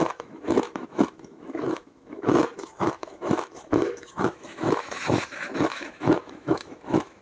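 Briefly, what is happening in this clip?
Close-up crunching of shaved and crushed ice being bitten and chewed.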